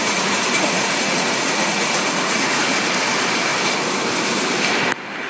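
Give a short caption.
Warehouse conveyor system running: a steady mechanical rattle and hum of rollers and belts.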